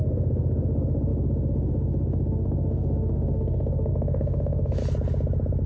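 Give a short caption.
A steady, low, engine-like drone with a fast, even pulse, growing slowly louder.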